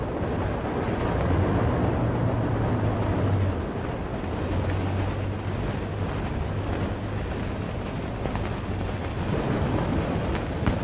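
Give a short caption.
Steady hiss and rumble of an old newsreel soundtrack.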